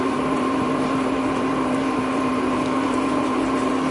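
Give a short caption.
A steady electrical appliance hum with a low and a higher held tone over a faint hiss, with a few faint light clicks scattered through.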